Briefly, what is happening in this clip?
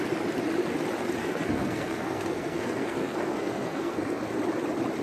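River rapids rushing steadily over and between boulders, a continuous even roar of fast water.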